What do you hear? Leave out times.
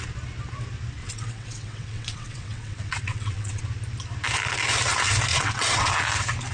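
Close-up eating: chewing of fried food with small crunches and mouth clicks.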